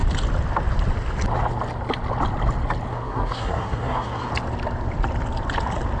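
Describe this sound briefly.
Water splashing and dripping around a kayak as it is paddled: a steady wash with many small drips and plinks throughout.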